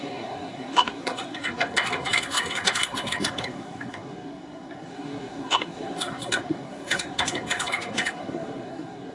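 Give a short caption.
Suburban Tool MV-14-Q optical comparator running with a steady machine hum, while its work stage is moved to pick points along a line.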